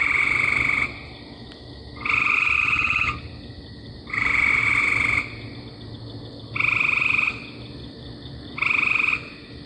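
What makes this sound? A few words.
frog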